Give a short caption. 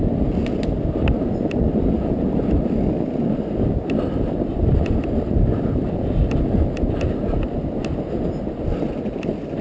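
Fat bike being ridden through snow: a steady low rumble from the rolling ride.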